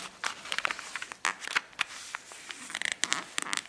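A sheet of origami paper being folded in half and its crease pressed down by hand, giving a quick run of short crackles and rustles.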